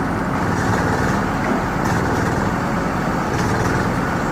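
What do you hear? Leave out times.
Crane truck's diesel engine running steadily while lifting.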